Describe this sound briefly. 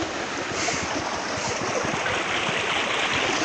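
Steady rushing of a small woodland stream, an even noise with no distinct events.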